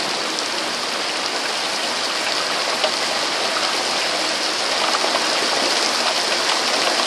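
Heavy rain falling steadily, a dense even hiss, with one brief sharp tick a little over two and a half seconds in.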